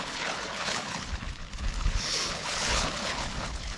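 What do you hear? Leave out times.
Wind blowing on the microphone: a steady rushing noise with an uneven low rumble.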